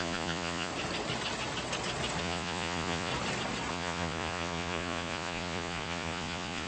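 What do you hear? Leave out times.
O gauge toy trains with steam locomotives running on three-rail track.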